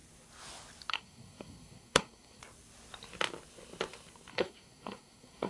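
Dark chocolate snapped and broken by hand: one sharp crack about two seconds in, then a run of crisp, evenly spaced cracks about two a second.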